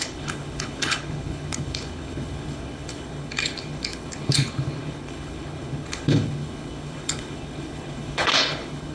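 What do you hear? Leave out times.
Irregular small clicks, taps and scrapes of a SmallRig aluminum microphone adapter holder being fitted and screwed onto an aluminum GoPro cage, with a few louder knocks among them. A faint steady low hum runs underneath.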